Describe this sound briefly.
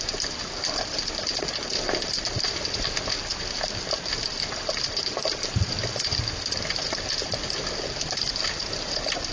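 Underwater ambience on a rocky reef, recorded with the camera under water: a dense, steady crackle of small clicks, with a few soft low thuds.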